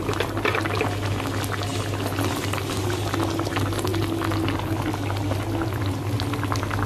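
A pot of thick goat-head curry (gulai) bubbling at a steady boil, with dense small bubble pops throughout over a steady low hum.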